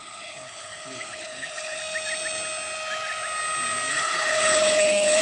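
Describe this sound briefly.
Electric motor and propeller of a radio-control model whining steadily, growing louder as it comes closer, with a small rise in pitch near the loudest point.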